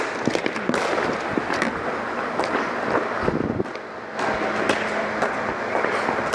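Ball hockey play: many sharp, irregular clacks of sticks and ball striking sticks and boards, over a steady background din.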